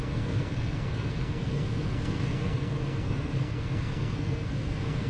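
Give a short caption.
Farm harvest machinery running steadily under load: a constant low engine rumble with a steady hum.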